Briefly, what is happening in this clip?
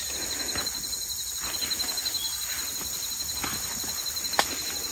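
A steady chorus of insects, chirring in high, fast-pulsing trills.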